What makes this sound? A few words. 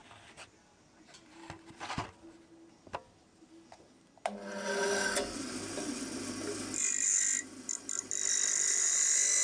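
bench grinder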